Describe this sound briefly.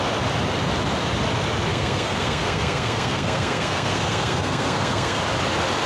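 Black Sea surf washing steadily onto the beach, with wind buffeting the microphone.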